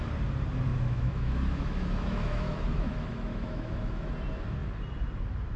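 Road traffic noise, a steady rumble with a hiss over it, louder around the middle and easing off a little near the end.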